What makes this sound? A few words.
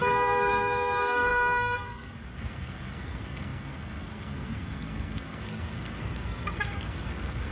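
car horn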